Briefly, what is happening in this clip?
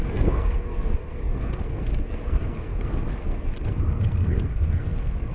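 Motor scooter on the move: a steady, loud wind rumble on the microphone over engine and road noise.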